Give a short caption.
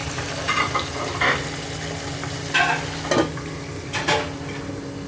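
Whole fish frying in hot oil in a pan, a steady sizzle broken by several sharp metal clinks and clatters against the pan.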